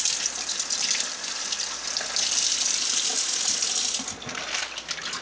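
Kitchen faucet running into a stainless steel sink as raw chicken is rinsed under the stream. The rush of water drops off about three and a half seconds in, leaving lighter splashing and a few knocks.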